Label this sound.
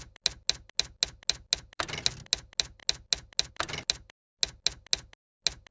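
typewriter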